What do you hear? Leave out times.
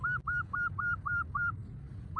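Female zebra dove (perkutut) calling: long strings of quick, soft trilled coo notes broken by louder, faster runs of repeated notes.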